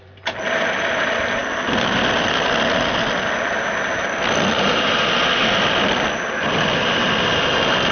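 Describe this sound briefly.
Milling machine spindle running with a spiral end mill cutting steel.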